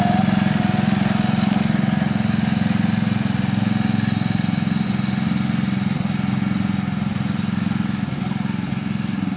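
Riding lawnmower engine running steadily as the mower drives away, growing slowly fainter.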